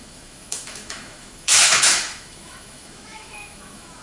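A few light clicks, then two loud, sharp snaps about a third of a second apart, from small hard objects being handled during hair styling.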